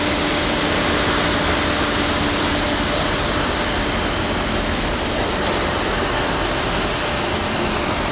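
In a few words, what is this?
ambient noise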